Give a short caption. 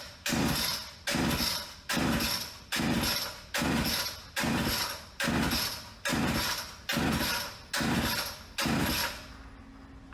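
A two-stroke Homelite Super XL Automatic chainsaw being pull-started on choke, its recoil starter yanked about a dozen times in quick, even succession while the engine turns over without catching. It fails to fire because the carburetor is not drawing fuel up the line.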